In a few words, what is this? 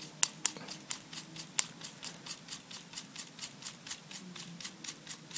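clicking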